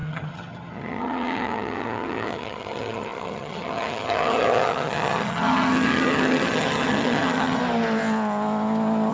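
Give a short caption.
Rally cars at full throttle on a gravel stage, one after another, their engines held at high revs with the pitch rising and dipping through throttle lifts and gear changes.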